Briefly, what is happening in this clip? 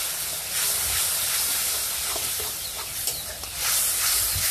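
Onion paste and turmeric sizzling in hot oil in a steel kadai, stirred with a metal spatula; the sizzle surges and eases as it is stirred, with a few short scrapes. This is the masala being fried down for a fish curry.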